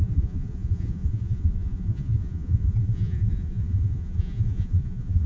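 Jeep Wrangler JL Rubicon running off-road, a steady low rumble.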